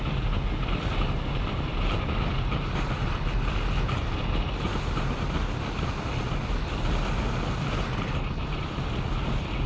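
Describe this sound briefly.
Steady wind rushing over an action camera's microphone on a moving motorcycle, with the bike's engine and tyre noise running underneath.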